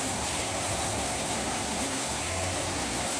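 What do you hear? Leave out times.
Steady roar of a big whitewater rapid at high water, with the low drone of a jet boat's engine rising and fading several times as it powers through the wave train.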